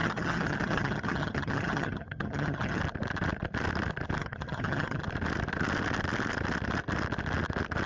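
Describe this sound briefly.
Mountain bike ridden at speed, heard as steady wind rush and rolling and rattling noise on the bike-mounted camera's microphone.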